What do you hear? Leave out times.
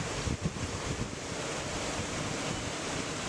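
Steady rushing of a waterfall, with wind buffeting the microphone.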